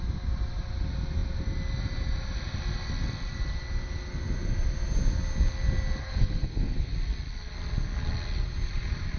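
HK450GT 450-size electric RC helicopter flying at a distance, its motor and rotors a faint steady whine, under a loud, uneven low rumble.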